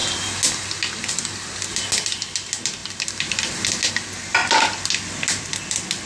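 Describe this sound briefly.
Tempering of dried red chillies, curry leaves, dal and seeds sizzling in hot oil in a kadai, crackling with irregular sharp pops.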